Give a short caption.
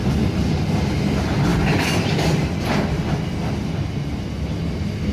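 Freight train of empty container flat wagons rolling past steadily: a continuous rumble of steel wheels on rail.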